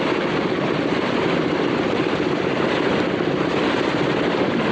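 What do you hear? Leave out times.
Steady drone of a boat's engine running at constant speed, with water and wind noise mixed in.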